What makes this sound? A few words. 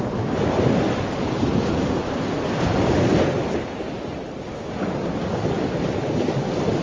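wind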